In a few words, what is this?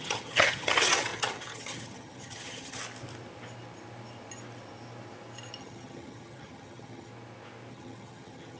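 plastic bag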